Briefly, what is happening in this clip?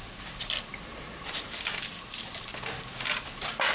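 Small homemade wood lathe: a faint steady motor whine under scattered clicks and bursts of scraping on the spinning wooden blank.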